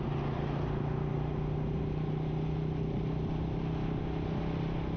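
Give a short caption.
Motorcycle engine running steadily while riding.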